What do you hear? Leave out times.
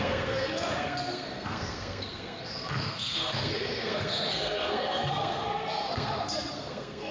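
Basketball bouncing on a hardwood gym floor during play, with players' voices echoing in a large hall.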